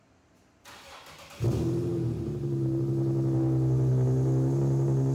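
2009 Infiniti G37's 3.7-litre V6 cranked by the starter for under a second, catching with a loud flare and settling into a steady idle. This is its first start with test pipes in place of the catalytic converters, so the exhaust runs without cats.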